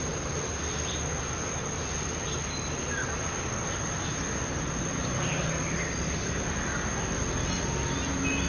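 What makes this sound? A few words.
insects and birds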